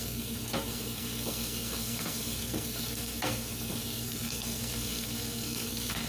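Chopped onion, garlic and ginger sizzling in olive oil in a stainless steel frying pan, stirred with a wooden spatula that scrapes and knocks against the pan about once a second over a steady sizzle.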